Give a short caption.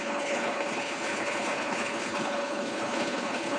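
Bread crumb production line running: electric motors and conveyor belts give a steady machine noise, with a few held tones that fade in and out.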